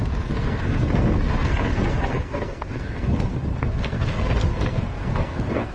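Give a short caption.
Wind rushing over the helmet- or bike-mounted camera microphone, and a Commencal Meta HT hardtail mountain bike rattling over a rough dirt trail, with many small knocks from the bike and tyres.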